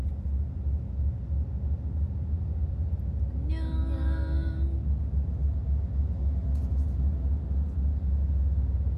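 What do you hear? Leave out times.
Steady low rumble of a moving vehicle, heard from inside the cabin.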